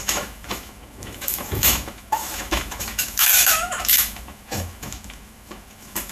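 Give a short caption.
Wrapping paper crinkling and rustling as hands fold and press it around a large box, in uneven spells of crackling with short quiet gaps and a few sharper crackles.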